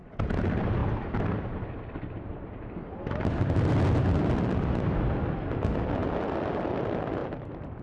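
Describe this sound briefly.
Aerial firework shells bursting in a barrage.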